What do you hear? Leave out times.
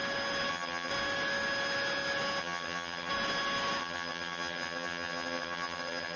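Mac Allister MBV2800 2800 W corded electric blower vac running steadily, blowing air out of its nozzle: a constant high whine over loud rushing air.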